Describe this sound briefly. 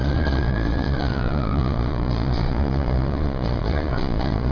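New York City subway train running over the Williamsburg Bridge, heard from inside the car: a steady low rumble with wheels clicking over rail joints.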